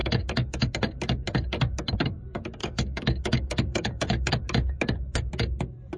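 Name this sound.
ratchet wrench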